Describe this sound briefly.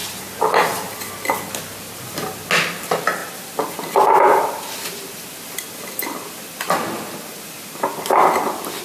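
Scattered knocks and clinks of a glass jar being handled as salted lemon slices are packed into it by hand.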